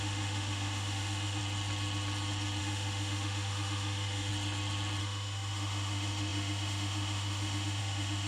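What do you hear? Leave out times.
Mill drill's motor running with a steady deep hum while its spindle drills into an aluminium block.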